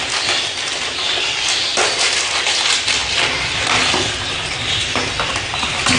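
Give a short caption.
Kittens scrambling about on a foil bubble-insulation liner in a plastic crate: faint, irregular crinkles, taps and scratches from their paws and bodies.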